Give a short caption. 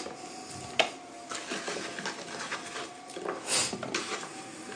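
Raw potato wedges gathered by hand off a plastic cutting board and dropped into a plastic bowl: soft knocks and rustling handling.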